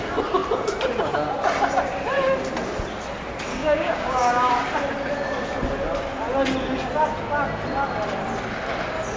Rue Roger Salengro, Lyon, France - Marché de ma fenêtre
Projet : Sounds at your window - Corvis19